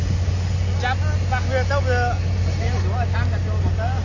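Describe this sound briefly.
A small engine running steadily at a constant speed, a low even drone, with people's voices talking and calling out over it at times.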